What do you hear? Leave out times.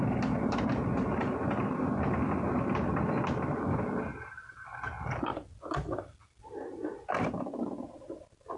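HO scale model locomotive running along the track with a string of freight cars: a faint steady motor-and-wheel running noise with scattered light clicks.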